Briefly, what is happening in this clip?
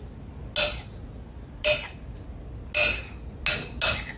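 Metal spoon clinking against a bowl of yogurt and mango.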